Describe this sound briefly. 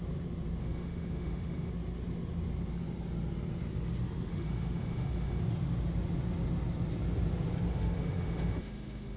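Hamburger patties sizzling on a small charcoal grill, over a steady low hum.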